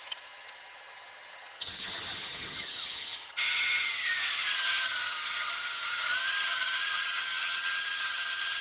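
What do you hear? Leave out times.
Benchtop table saw ripping a wooden board.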